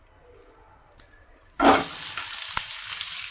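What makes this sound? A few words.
frying ghee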